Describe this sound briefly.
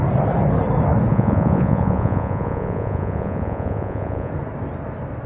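B-2 Spirit stealth bomber's four turbofan jet engines passing overhead.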